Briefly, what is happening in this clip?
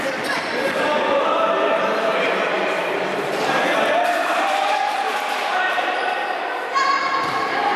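Futsal ball being kicked and bouncing on a hard sports-hall floor, a few sharp thuds in a large hall, with voices calling out over the play.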